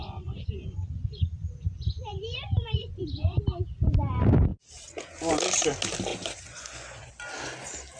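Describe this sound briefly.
Young children's voices, calling and babbling without clear words, with wind rumbling on the microphone.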